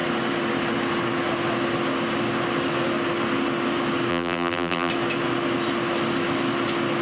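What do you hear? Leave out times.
Sawmill line machinery running: electric motors and the chain infeed conveyor feeding a log toward the red cutting head, a loud steady mechanical noise with a constant hum.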